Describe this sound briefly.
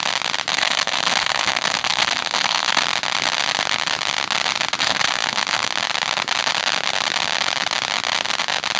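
Ground firework fountain hissing and crackling as it sprays sparks, dense with fine pops.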